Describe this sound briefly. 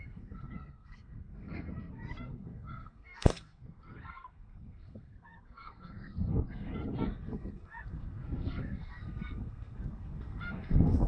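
Snow geese calling: a continuous chorus of many short, high, wavering calls, over a low wind rumble on the microphone.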